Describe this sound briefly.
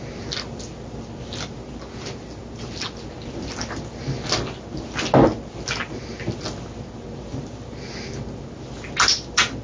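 A bare hand squishing and mixing beaten eggs with pepperoni and roasted cauliflower in a bowl: faint wet squelching with small clicks.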